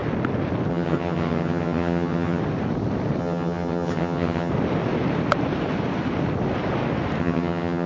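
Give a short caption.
Steady rushing noise of wind and rain on the microphone of a 360 camera mounted on a moving car in the rain, with a few sharp ticks scattered through it.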